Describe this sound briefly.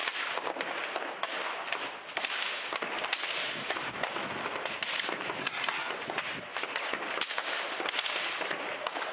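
Heavy small-arms fire in a firefight: many weapons, automatic fire among them, crackling in rapid overlapping shots almost without pause.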